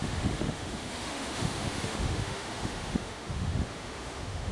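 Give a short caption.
Wind buffeting the microphone in irregular gusts, over a steady rush of sea surf breaking on a rock shoreline.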